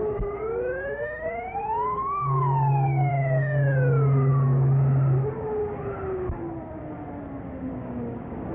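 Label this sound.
foghorn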